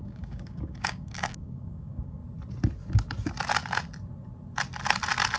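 Plastic 2x2 speed cube being turned rapidly by hand: quick runs of clicking, clattering layer turns in short bursts, the longest near the end.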